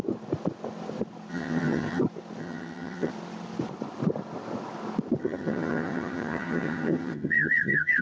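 Tour boat's motor running steadily with wind buffeting the microphone. About seven and a half seconds in, a rapid run of high, falling whistled chirps, about six a second, starts, followed near the end by a second run of pulsed calls.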